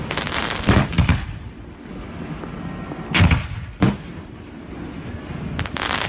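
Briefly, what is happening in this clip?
Professional aerial fireworks shells bursting.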